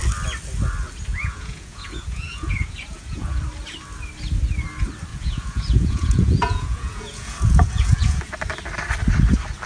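Birds calling in quick short chirps over a low rumble, with a couple of sharp clicks in the second half.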